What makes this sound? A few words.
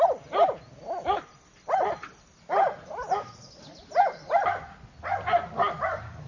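dog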